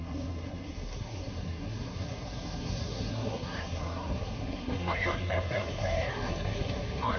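Open cable car running out along its cable, a steady low rumble throughout, with excited voices over it from about three and a half seconds in.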